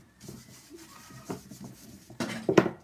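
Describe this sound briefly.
Old cast-iron flat iron being pushed and rubbed back and forth over a straw Panama hat on a wooden hat block, a run of quick scraping rubs.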